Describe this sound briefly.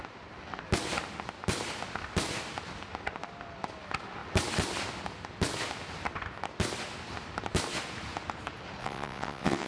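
Aerial fireworks shells bursting in quick succession.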